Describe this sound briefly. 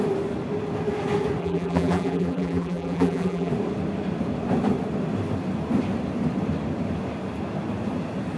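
Toronto Rocket subway train running through a tunnel, heard from inside the car.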